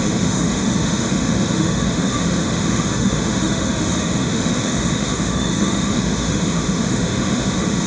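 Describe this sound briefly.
Two MAP-Pro gas torches burning into a refractory melt furnace, a steady roar of flame as they heat a melt dish of silver and flux.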